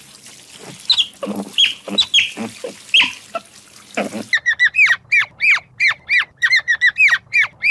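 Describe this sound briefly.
A run of different animal and bird calls, one after another.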